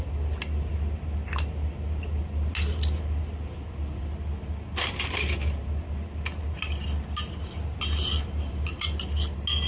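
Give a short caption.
Miniature steel toy dishes, small plates, bowls and a tumbler, being set down and slid on a concrete floor, clinking and scraping in scattered clicks and short clusters of clatter. A steady low hum runs underneath.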